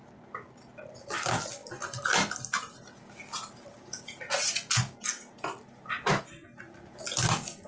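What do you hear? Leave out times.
Foil trading-card packs crinkling and tearing open by hand, among irregular knocks and taps of a cardboard box and packs being handled on a table. There are several longer bursts of crinkling.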